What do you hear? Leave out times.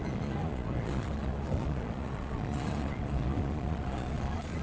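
Loaded flatcars of a Norfolk Southern freight train rolling past close by: a steady, loud rumble of steel wheels on rail.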